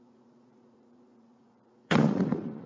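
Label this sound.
airbag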